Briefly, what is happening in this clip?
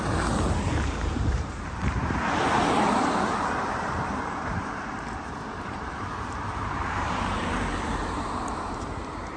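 Cars passing on a road close by, their engine and tyre noise swelling and fading in turn.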